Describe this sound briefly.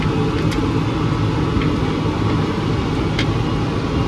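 The six-cylinder diesel engine of a 2013 Case IH Magnum 315 tractor running steadily while driving, a low hum heard from inside the closed cab, with scattered small clicks and rattles.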